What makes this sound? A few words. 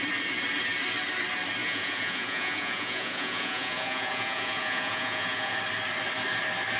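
band saw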